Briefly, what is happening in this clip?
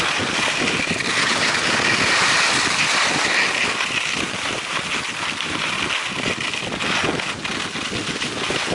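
Skis sliding and scraping over a worn snow piste during a downhill run, with wind rushing over the microphone.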